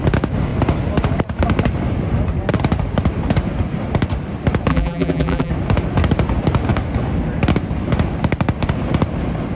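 Aerial fireworks display: a rapid, irregular run of sharp bangs and crackles from bursting shells, many in quick succession.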